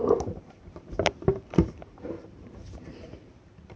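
Fabric rustling, then a few small sharp metal clicks, as a snap button and cloth are fitted onto the die of a hand-lever snap press.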